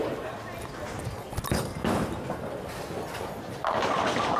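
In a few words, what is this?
bowling pins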